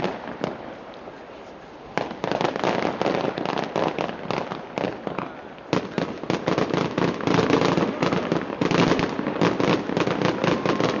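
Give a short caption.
Fireworks display: a dense, nearly continuous barrage of bangs and crackles from aerial shells.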